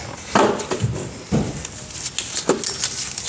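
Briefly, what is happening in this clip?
Irregular metal knocks and clatters as the Eurovan's Bosch 150 A alternator is worked out by hand, its housing bumping against surrounding engine parts. Some knocks ring briefly.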